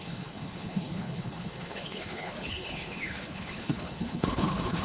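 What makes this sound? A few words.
insects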